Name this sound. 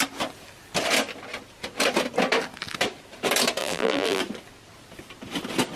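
stovepipe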